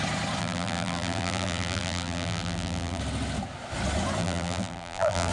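GMC pickup's 400 small-block V8 running steadily, with two brief drops in level about four and five seconds in.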